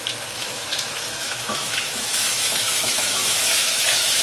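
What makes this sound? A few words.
frying onions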